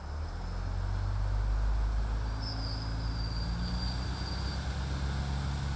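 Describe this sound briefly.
KiHa 40-series diesel railcar idling.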